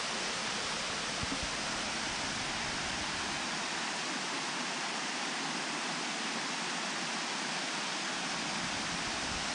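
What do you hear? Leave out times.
Waterfall pouring over a rock ledge: a loud, steady rush of water heard from right at the lip of the falls.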